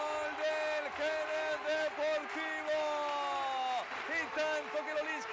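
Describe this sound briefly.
Spanish football commentator's goal call.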